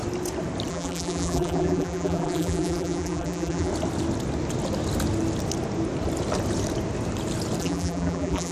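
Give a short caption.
Kayak paddle strokes in river water: the blades dipping and pulling, with splashes and drips, over a faint steady hum.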